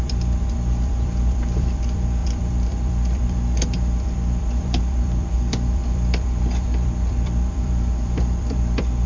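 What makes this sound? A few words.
hose fitting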